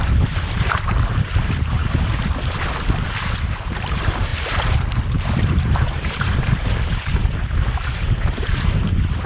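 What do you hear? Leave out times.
Wind buffeting the microphone with a constant low rumble, over water splashing and slapping against the hull of a Sea Eagle 300x inflatable kayak sailing through choppy water.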